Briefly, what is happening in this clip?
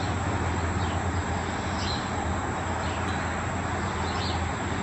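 Steady low rumble of distant highway traffic, with a few faint, short high chirps from birds.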